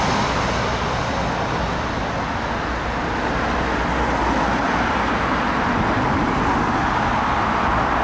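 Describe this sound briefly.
Airbus A320-232 airliner on final approach passing low overhead, gear down, with the steady roar and high whine of its IAE V2500 jet engines.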